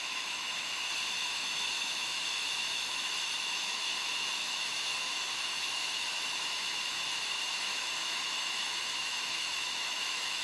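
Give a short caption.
Iguaçu Falls at the Devil's Throat heard up close: a loud, steady rush of falling water, with the thick spray and wind at the viewing walkway washing over the microphone.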